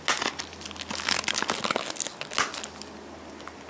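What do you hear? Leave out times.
Plastic shrink-wrap on a Blu-ray case being slit with a knife and peeled off, crinkling with sharp crackles scattered through it.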